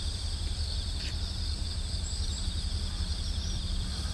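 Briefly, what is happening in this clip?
Outdoor rural ambience.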